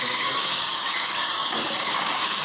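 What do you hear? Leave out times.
VEX-style hobby robots driving: small electric drive motors and gear trains whirring steadily as the tracked robot rolls across a hard floor.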